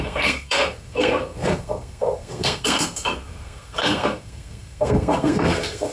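Irregular small metallic clicks and scrapes of a wrench on the collet nut of an Einhell TC-RO 1155 E plunge router as the bit is changed, with a short pause a little past halfway.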